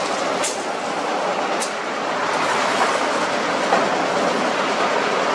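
Machinery in a concrete-tile workshop running with a loud, steady rattle.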